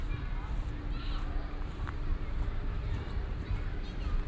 holiday, Many families are on the grass